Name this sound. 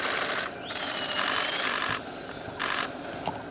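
camera shutter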